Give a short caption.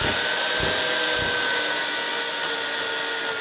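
Skilsaw carpentry chainsaw, a corded electric worm-drive chainsaw, running at full speed as it is pushed straight into a laminated wood beam.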